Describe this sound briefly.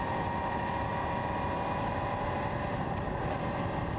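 Kawasaki Zephyr's air-cooled inline-four engine running at cruising revs on the move, its note drifting gently up and down, over a constant rush of wind and road noise.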